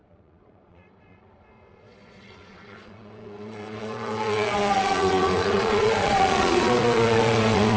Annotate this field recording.
british motorcycle grand prix 2005 ... moto grand prix qualifying ... one point sony stereo mic to minidisk ...